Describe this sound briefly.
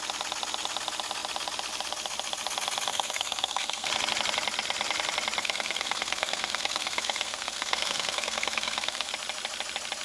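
Small aluminium wobble-type (oscillating-cylinder) model steam engine running fast on compressed air: a rapid, even chuffing clatter of exhaust puffs and moving parts.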